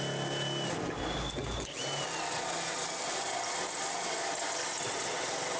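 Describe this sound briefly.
Hilti cordless drill running a metal-cut hole saw through sheet metal, a steady motor whine with the cutting noise.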